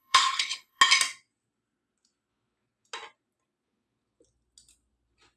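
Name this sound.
spoon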